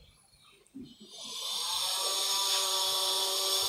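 A steady hissing whistle, a pitched tone under a strong hiss, that swells in about a second in and holds.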